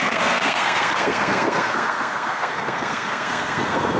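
Jet engine noise from a Boeing 737 on final approach, with gusty wind noise on the microphone; the noise eases slightly about two seconds in.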